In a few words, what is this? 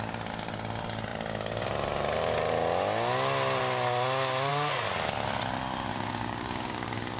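pole saw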